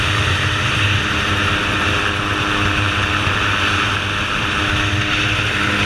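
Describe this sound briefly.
Gyroplane engine and propeller droning steadily in flight, heard from the open cockpit with wind rushing over the microphone.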